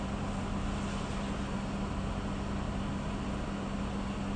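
A steady low mechanical hum at one constant pitch, like a running appliance or motor in the room; nothing else stands out.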